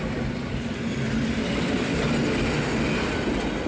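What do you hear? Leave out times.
EN57 electric multiple unit sounds two short horn blasts.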